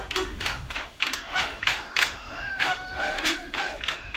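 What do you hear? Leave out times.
Wooden sticks of a men's stick dance struck together in a fast, even rhythm, with the dancers shouting and chanting over the clacks.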